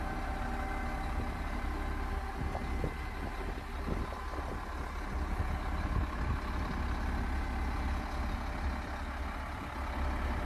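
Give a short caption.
Heavy diesel engines of Doosan wheel loaders running steadily during the recovery of a loader stuck in mud, with a deep, constant rumble.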